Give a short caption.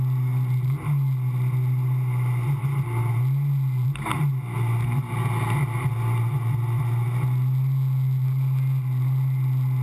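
Sea-Doo personal watercraft engine running steadily at speed, a constant drone mixed with the rush of water spray over the hull.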